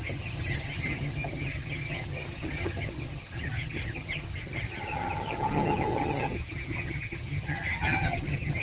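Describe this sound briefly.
Chickens clucking in a farmyard.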